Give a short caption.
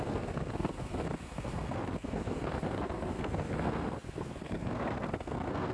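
Wind rushing over the camera microphone on a moving motorcycle, mixed with the Honda Varadero 125's small V-twin engine running.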